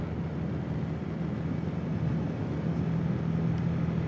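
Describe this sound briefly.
KTM 390 Duke single-cylinder engine running steadily while cruising on the road, with wind and road noise over the engine.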